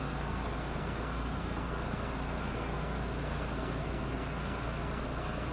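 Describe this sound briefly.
A multi-purpose chopper/shredder machine running steadily while books and bank notes are fed in and shredded.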